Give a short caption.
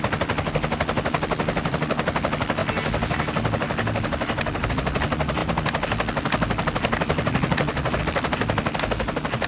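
Robinson R44 helicopter running on the ground, its rotor turning with a steady, rapid chop over the engine.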